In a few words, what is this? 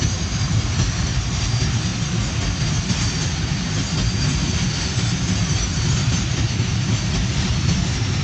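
freight train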